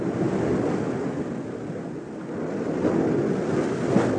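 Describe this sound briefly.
Ocean surf: waves washing in.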